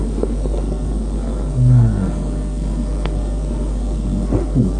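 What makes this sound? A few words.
room noise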